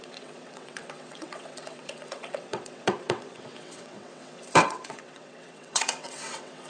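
Kitchen utensils and containers being handled: scattered light clicks and taps, a sharp knock about two-thirds of the way through, and a brief clatter near the end.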